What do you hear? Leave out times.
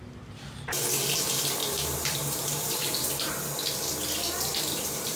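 Water tap running into a sink.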